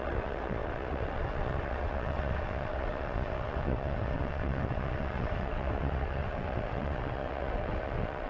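Semi truck's diesel engine running as the tractor rolls slowly, a steady low rumble mixed with tyre and road noise.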